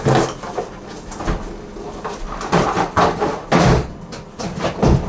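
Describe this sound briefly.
Rummaging through a storage box of parts by hand.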